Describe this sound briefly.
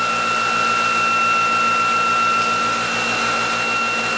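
Electric drive motor and generator rotor of a bench test rig spinning steadily.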